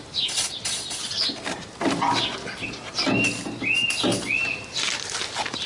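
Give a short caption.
A hand brush scrubbing and scraping cut grass off the plastic brush segments of a powered grass collector, in irregular strokes.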